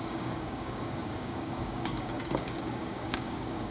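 Small gold beads clicking and clinking as they are handled: a quick flurry of clicks about two seconds in and a single sharp click near the end.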